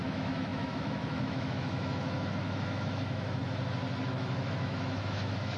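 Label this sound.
diesel locomotive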